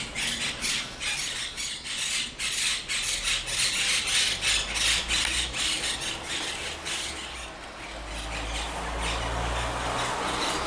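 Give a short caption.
Monk parakeets calling.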